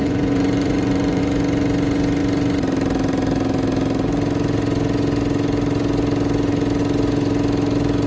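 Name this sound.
motor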